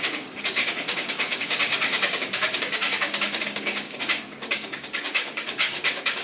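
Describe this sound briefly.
A firesteel (打火石) rod being scraped rapidly and over and over with a striker to throw sparks onto tinder, a fast run of rasping strokes.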